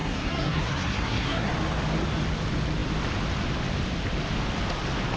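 Steady wind noise on the microphone, mixed with rushing water and the running of jet skis under way, with no break or change.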